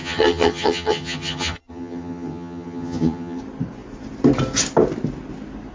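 A person laughing in short bursts, then after a cut a few hard knocks and a clatter about four seconds in as a cat jumps at a small plastic-lidded fish tank on a shelf.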